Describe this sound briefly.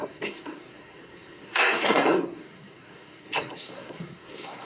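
Irregular knocks and clatters of hard objects being handled.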